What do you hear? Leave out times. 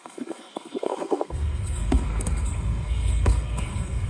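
A medicine ball thrown hard against a concrete wall.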